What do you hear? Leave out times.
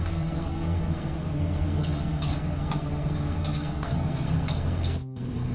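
Steel spoon scraping and clinking irregularly against a stainless steel kadai while stirring a dry powdered spice mix, over a steady low hum.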